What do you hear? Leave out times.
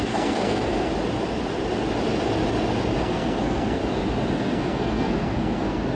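New York City subway train running with a steady rumble.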